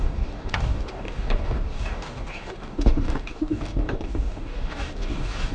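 A dog moving about close by: scattered short scuffs and clicks over a steady low rumble, with a faint pitched sound about halfway through.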